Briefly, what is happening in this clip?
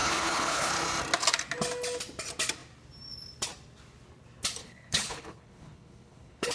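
Automatic strap-sewing unit with an industrial sewing machine, working through its cycle: sharp clicks from the clamps and feed, with two longer stretches of the machine stitching.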